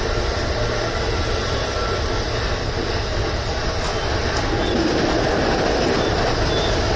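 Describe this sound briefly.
Running noise inside a Keihin-Tohoku–Negishi Line electric commuter train.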